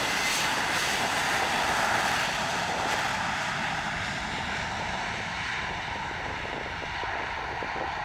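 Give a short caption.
Boeing 717's two Rolls-Royce BR715 turbofan engines spooling up for the takeoff roll.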